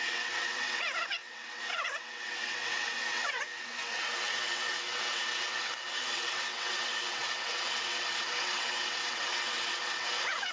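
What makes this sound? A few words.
metal lathe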